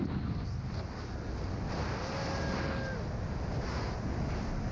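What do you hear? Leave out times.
Loud, steady rush of wind buffeting a helmet camera microphone as a BASE jumper falls through the air after letting go of a zipline.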